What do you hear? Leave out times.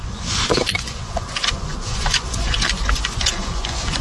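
Small metallic clicks and taps from a hand impact driver being twisted by hand to back out the baffle screw of a motorcycle muffler, the seized screw having just been broken loose by a hammer blow.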